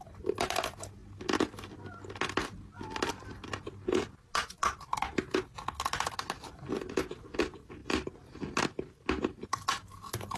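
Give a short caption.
Close-miked biting and chewing of a block of white chalk: many sharp, irregular crunches and crackles as it breaks between the teeth, mixed with wet, pasty chewing.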